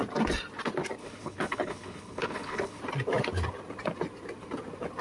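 Hard plastic knocking and rattling as a lawn mower's plastic grass catcher box is handled and turned over, with a few sharp knocks in the first second or two and lighter irregular handling noise after.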